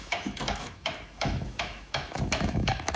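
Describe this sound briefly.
Antique Welch mantel clock's pendulum movement ticking, a faint, quick, even tick-tock.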